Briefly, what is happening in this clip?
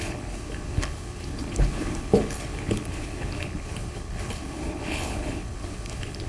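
Wooden spoon stirring a thick, wet cornbread dressing mixture in a large bowl, soft squishing as the cream of chicken soup is worked in. A few sharp knocks stand out.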